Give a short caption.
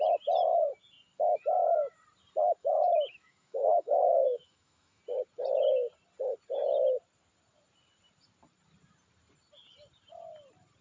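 Spotted dove cooing.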